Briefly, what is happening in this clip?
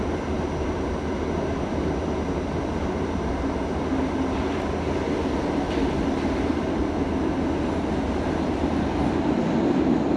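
Interior of an R68A New York City subway car running through a tunnel: a steady, loud rumble of wheels on rails.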